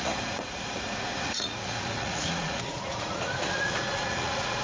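Chef's knife cutting through cooked beetroot onto a plastic cutting board: a few sharp knocks in the first two seconds, over a steady mechanical hum. About three seconds in, a thin tone rises and then holds.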